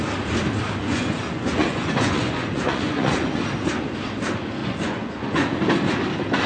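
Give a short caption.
Freight train cars rolling past with a steady rumble, the wheels clacking irregularly over rail joints.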